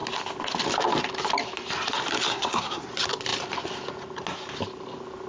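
Rigid clear plastic packaging and a cardboard insert crackling and clicking irregularly as headphones are worked free of them by hand, with one sharper click about three quarters of the way through.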